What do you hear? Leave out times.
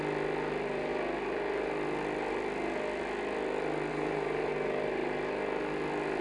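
Experimental pulsed electromagnet motor running steadily.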